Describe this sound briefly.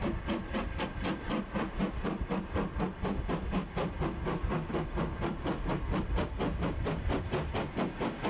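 Steam tank locomotive hauling a train away under load, its chimney exhaust beating in a fast, regular rhythm over steam hiss.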